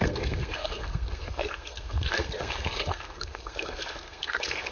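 Kayak paddling: paddle blades dipping and splashing, with water trickling and dripping off them in irregular small splashes. A low wind rumble on the microphone lies under it, and the whole thing grows quieter toward the end.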